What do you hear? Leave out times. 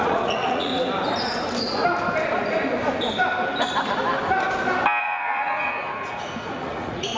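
Echoing gym noise during a basketball game: sneakers squeaking on the hardwood, a basketball bouncing, and voices from players and spectators.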